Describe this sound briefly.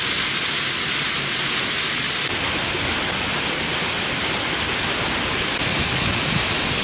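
Outdoor background noise: a steady hiss that jumps in level and tone at each cut between shots.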